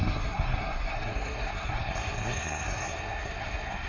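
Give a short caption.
Railroad crossing gate mechanism raising its gate arm: the motor starts with a sudden onset and whines steadily, slowly fading as the arm swings up to vertical.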